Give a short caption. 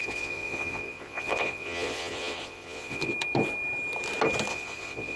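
Car bonnet being released, lifted and propped open on a Citroën C4 Picasso.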